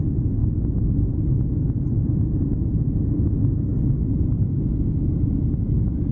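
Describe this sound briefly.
Steady low rumble of a Boeing 777-200ER's Rolls-Royce Trent engines and rushing air, heard inside the passenger cabin from a window seat during the climb after takeoff.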